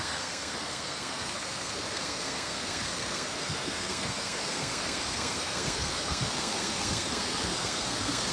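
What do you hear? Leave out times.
Steady rushing of Yōbai Falls, a mountain waterfall, slowly growing louder.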